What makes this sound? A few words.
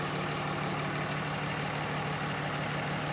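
machine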